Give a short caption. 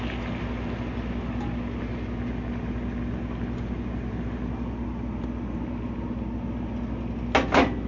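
Mushrooms and onions sizzling in a frying pan.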